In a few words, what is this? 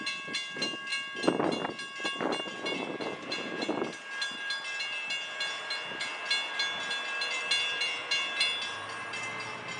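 crossing bell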